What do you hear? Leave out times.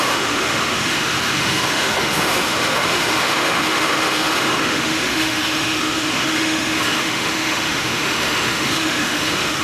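Xiaomi Mi robot vacuum running, its suction fan and brushes giving a steady whirring hiss as it sweeps up scattered rolled oats and powder from a hard floor, briefly louder now and then.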